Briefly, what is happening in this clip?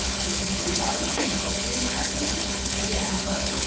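Rice and diced meat sizzling in a stainless steel skillet as they are stirred with a wooden spoon.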